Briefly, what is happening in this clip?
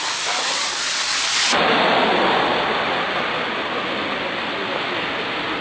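Steady, hissing rush of noise from a handheld camera's microphone being jostled and rubbed while its carrier hurries on foot.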